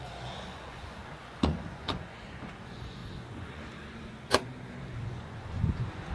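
The front boot lid of a Porsche Boxster being shut: a thump just under one and a half seconds in, then a sharp click a few seconds later. A low steady hum runs underneath.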